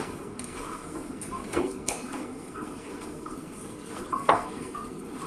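A wooden spoon and a hand stirring chicken pieces with onion and herbs in a slow cooker's ceramic pot. Soft scraping and squelching with a few light knocks of the spoon against the pot; the sharpest knock comes about four and a half seconds in.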